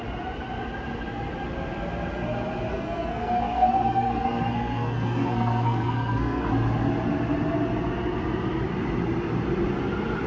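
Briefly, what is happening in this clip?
Seoul Subway Line 5 electric train pulling out of the station. Its inverter-driven traction motors whine in several tones that glide upward in pitch and grow louder as it accelerates.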